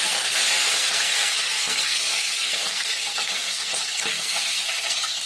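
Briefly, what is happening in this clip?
Cauliflower florets frying in hot oil in an aluminium kadhai on a gas stove.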